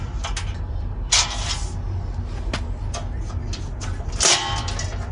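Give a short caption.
Sharp metallic clicks and knocks as the steel parts of a welding table are handled and fitted by hand.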